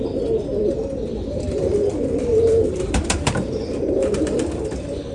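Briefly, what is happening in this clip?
Albanian highflyer pigeons cooing steadily, several birds at once. A few brief spells of wing flapping break in.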